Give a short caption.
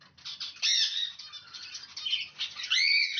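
African grey parrot squawking and calling over and over: loud, sharp calls in quick clusters with short pauses between them.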